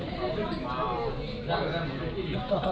Bonghwang-dong, Gimhae-si - At the restaurant
At the restaurant, Many Asia artists are drink and chat
17 December 2014, 21:50